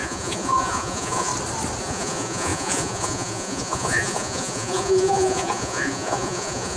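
Insects trilling steadily in a high, even band, with a few faint short sounds scattered through it.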